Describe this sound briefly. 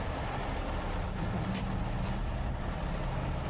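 Steady roar of freeway traffic with the low drone of a heavy diesel tow-truck engine running, and a few light clanks.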